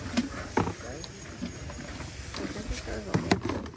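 Talking voices, with a couple of sharp knocks near the end as plastic basins, a colander and a bucket are handled.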